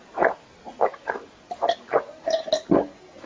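A man gulping cola from a glass in a steady series of swallows, about two a second.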